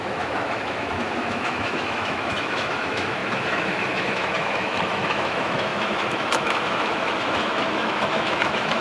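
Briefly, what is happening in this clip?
Model railway trains running on the layout's track: a steady rumble of wheels on rail with clicking over the rail joints.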